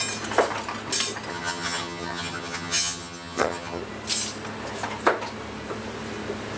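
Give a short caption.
Kitchen clatter of a bowl and dishes: about a dozen sharp clinks and knocks scattered over a steady low hum, while udon noodles are portioned into a bowl by hand.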